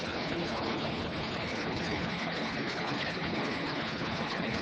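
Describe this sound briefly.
Potato chip production line running: the belt conveyor and its electric drive motors make a steady, continuous mechanical noise.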